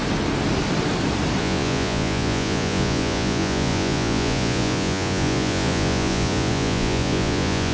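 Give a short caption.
Steady rushing noise of an aircraft carrier's churning wake, with wind on the microphone.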